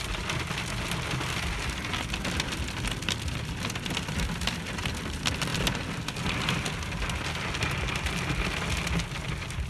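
Freezing rain and ice striking a truck's windshield and roof, heard from inside the cab: a dense, steady spray of small ticks over a low rumble.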